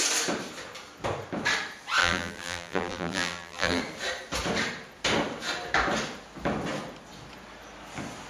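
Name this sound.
plastering trowel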